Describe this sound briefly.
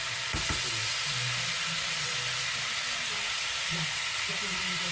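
Pork belly and onions sizzling in a frying pan as they are stirred with a silicone spatula, a steady frying hiss, with three sharp knocks spread through.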